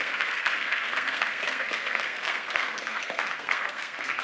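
Audience applauding: dense, steady clapping from a seated crowd that begins to thin out near the end.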